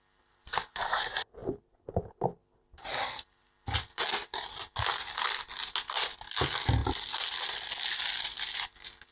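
Thin clear plastic bag crinkling and rustling in irregular bursts as hands pull it off a small FPV drone, with a couple of low thuds of the drone being handled.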